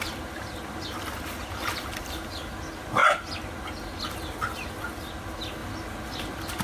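A puppy gives one short, sharp bark about three seconds in.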